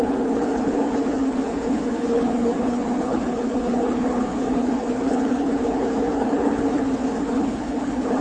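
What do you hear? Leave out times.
HO scale model electric trains running on the layout, giving a steady whirring hum of small motors and wheels on the rails.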